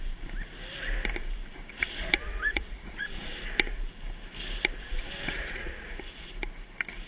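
Skis running through deep powder: a hiss that swells and fades about once a second, with sharp clicks scattered through it.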